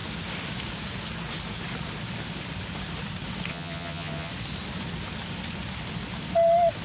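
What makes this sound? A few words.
animal calls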